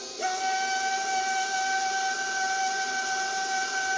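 KitchenAid stand mixer beating choux pastry dough. About half a second in, its motor steps up to a higher speed, then runs with a steady whine.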